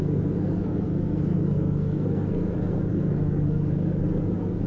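Running sound of a 455-series AC/DC express-type electric multiple unit on the move: a steady low hum and rumble of the motors and wheels on the rails, even in level throughout.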